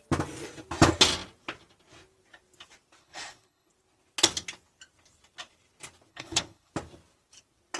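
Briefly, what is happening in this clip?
Plastic handle housing of an angle grinder being handled and pulled apart on a workbench, with the switch and its wires lifted out.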